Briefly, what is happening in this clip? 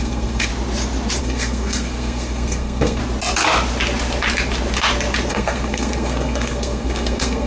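A plastic sauce sachet crinkling as it is handled and snipped open with scissors: faint scattered crackles and clicks.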